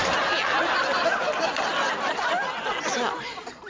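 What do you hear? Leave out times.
Studio audience laughing at a joke.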